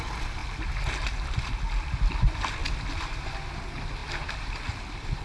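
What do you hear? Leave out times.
Water splashing and sloshing from a swimmer's strokes close by, over a steady low rumble.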